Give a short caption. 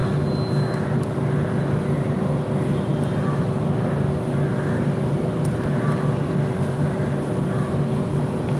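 Steady mechanical hum with a few held low tones, unchanging throughout.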